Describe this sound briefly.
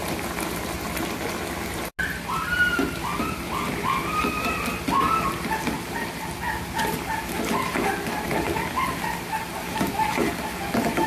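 Cubes of tofu cooking in a pot of hard-bubbling liquid, a steady crackling bubble with small pops.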